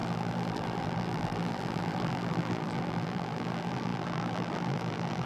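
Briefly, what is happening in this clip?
Loud, steady engine-like running noise that does not change throughout.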